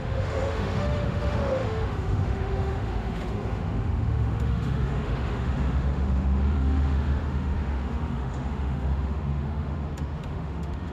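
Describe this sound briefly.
Road traffic: a car engine running at low speed close by.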